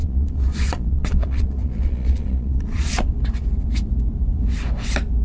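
Magic: The Gathering cards being flipped through by hand, one card slid from the front of the pack to the back at a time. There are three sharp swishes of card against card about two seconds apart, with small ticks of handling between them, over a steady low hum.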